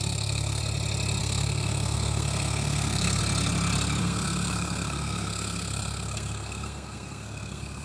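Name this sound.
tractor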